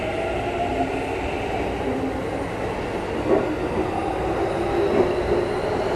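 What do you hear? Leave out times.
Keikyu 1000 series electric train pulling out of the station, its Mitsubishi IGBT-VVVF inverter whining in rising tones as it accelerates over growing wheel and rail noise. The sound grows louder.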